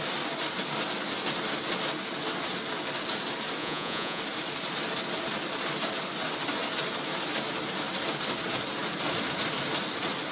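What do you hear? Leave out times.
Heavy rain falling steadily on a glazed conservatory roof overhead, heard from inside. It is a dense, even hiss of countless fine drop ticks that holds at the same level throughout.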